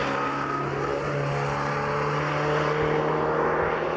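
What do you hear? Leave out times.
Fiat 125p rally car's four-cylinder petrol engine running hard as the car passes close and drives away.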